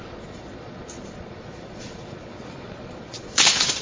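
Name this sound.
plastic wrapping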